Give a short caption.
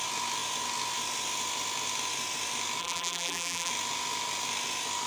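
Airbrush compressor motor humming while the airbrush sprays paint onto a fishing lure in short spurts.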